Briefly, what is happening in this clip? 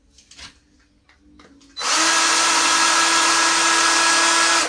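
Cordless drill-driver with a long screwdriver bit running with a steady whine, unscrewing a plastic heater housing.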